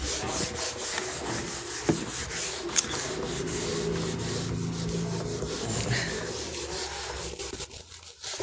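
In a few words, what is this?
rubbing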